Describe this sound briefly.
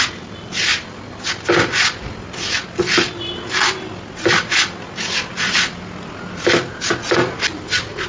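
Crumbly poha laddu mixture being stirred and worked in a pan.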